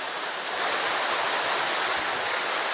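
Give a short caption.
Shallow woodland stream running over stones.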